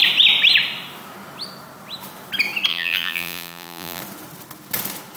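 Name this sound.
bulbul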